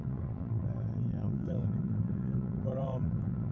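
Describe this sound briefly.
Dodge Charger's engine and road noise heard from inside the cabin at highway speed: a steady low drone.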